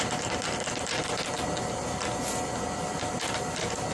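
Screwdriver turning a wing-mounting screw home into the model jet, a run of quick irregular clicks and ticks that thin out after about a second and a half, with a few more near the end.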